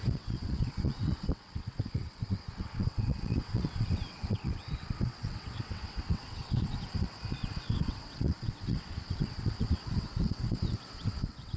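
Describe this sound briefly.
Field crickets or bush crickets chirring in a steady, high-pitched, unbroken trill, with wind buffeting the microphone in low, gusty rumbles that are the loudest thing heard.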